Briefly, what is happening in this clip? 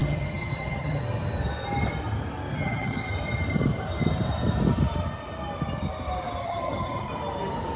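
JR West 223 series electric train pulling into the platform and slowing to a stop.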